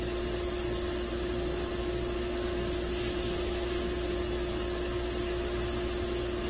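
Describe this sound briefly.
Steady low hum with a constant mid-pitched tone over a faint even hiss. No bird calls or pecking taps stand out.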